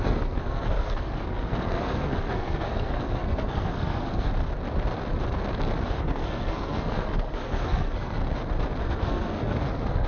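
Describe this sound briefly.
Steady wind rush on the microphone of a camera on a moving motorcycle, with road and engine noise beneath it.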